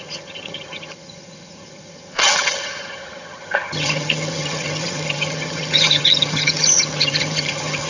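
A single shotgun shot about two and a half seconds in: one sharp, loud crack whose echo dies away over about a second. Faint short high chirps follow.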